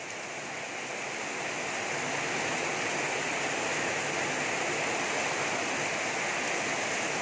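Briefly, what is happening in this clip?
Heavy tropical downpour.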